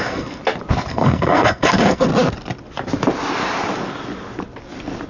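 Zippers on a StarFrame Brick backpack cooler bag being run along its pockets in several rasping pulls, loudest about one and a half seconds in, with the fabric of the bag shifting under the hands.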